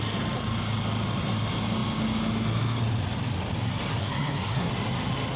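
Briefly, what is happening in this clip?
A vehicle's engine running steadily on an uphill climb, with road and wind noise.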